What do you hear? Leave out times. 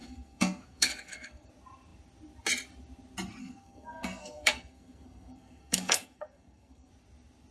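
Irregular sharp clicks and light scrapes of a knife and fingers against a stainless steel plate, about fifteen separate taps, as thin strips of khandvi are loosened and rolled.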